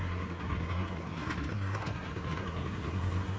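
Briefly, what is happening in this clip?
Engines of pickup trucks running and pulling away.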